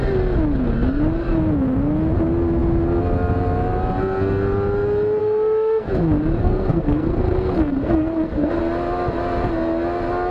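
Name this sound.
race car engine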